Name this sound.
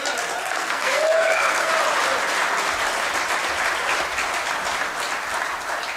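audience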